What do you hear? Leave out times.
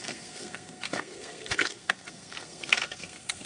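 Footsteps and a kick scooter's small wheels crunching and rolling over a gravel road.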